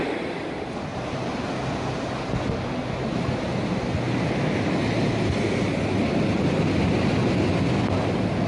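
Steady rushing of wind and sea surf, with a single sharp click about seven and a half seconds in.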